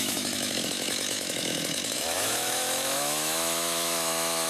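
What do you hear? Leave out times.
Two-stroke chainsaw cutting into the base of a thin tree trunk.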